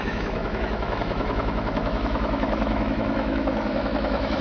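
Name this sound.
helicopter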